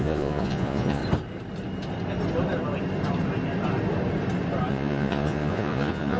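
Boeing 777 cabin at the gate: a steady hum under indistinct passenger chatter, with one sharp thump just under one and a half seconds in.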